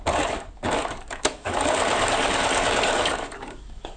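Serger (overlocker) stitching: a few short bursts, then a steady run of about two seconds before it stops. It is sewing over a short stretch of seam to lock it so the threads will not unravel.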